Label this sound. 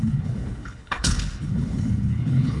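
scooter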